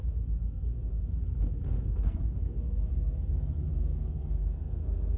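Steady low rumble of a car's engine and tyres heard from inside the cabin while driving slowly, with a few light clicks about two seconds in.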